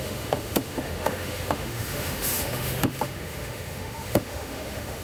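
Large knife chopping a sweetlip emperor fish through scaled skin and bone on a wooden chopping board: about ten sharp chops at uneven intervals, the loudest about four and a half seconds in, over a steady low hum.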